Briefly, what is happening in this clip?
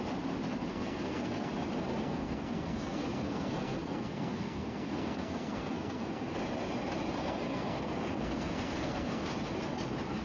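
Empty railroad flatcars rolling past at speed, their steel wheels clicking over the track in a steady, continuous run of rail noise.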